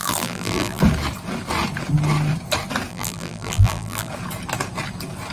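Two people chewing Takis Fuego rolled tortilla chips: quiet, irregular crisp crunches, with a short low hum about two seconds in.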